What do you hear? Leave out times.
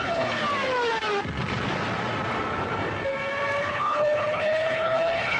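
Aircraft engines droning as several planes pass, the pitch sliding down again and again as each one goes by.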